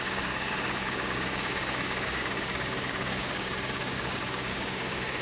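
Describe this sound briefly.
Maxi jumbo roll tissue rewinding and cutting line running: a steady mechanical machine noise with a low drone.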